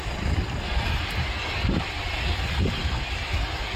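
Wind buffeting the microphone in uneven gusts, a low rumble over a steady hiss.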